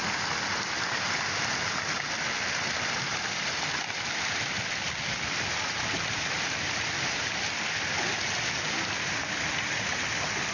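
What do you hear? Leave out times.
Steady rushing and splashing of water from a fountain's rows of jets falling into a shallow pool.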